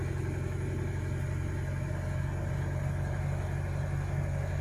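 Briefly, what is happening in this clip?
Laden truck's engine droning steadily as it drives, heard from inside the cab along with road noise.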